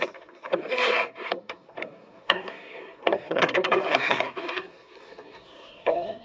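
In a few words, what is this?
rebar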